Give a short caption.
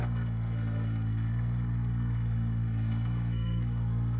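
JCB 8018 mini excavator's diesel engine running steadily while the bucket works loose gravel. A few short, sharp knocks and scrapes of the bucket in the gravel stand out now and then.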